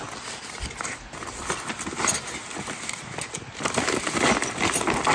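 Rustling and crinkling of a folded survival blanket being stuffed into its nylon stuff sack: faint scattered crackles, busier from about three and a half seconds in.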